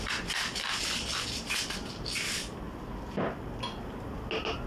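Hand salt grinder being twisted, a quick run of ratcheting grinding clicks, about four a second, for the first two seconds. A single sharp knock follows about three and a half seconds in.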